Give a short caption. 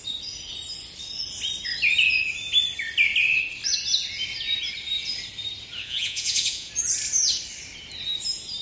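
A dense chorus of birds chirping and whistling, with many high-pitched calls overlapping.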